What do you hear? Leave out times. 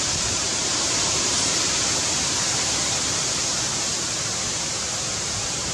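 Wind rushing over the microphone outdoors: a loud, steady hiss.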